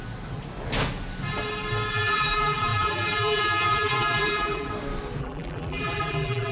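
A sharp click about half a second in, then a steady horn-like tone with many overtones, held for about three and a half seconds before fading; a quieter tone of the same kind returns near the end.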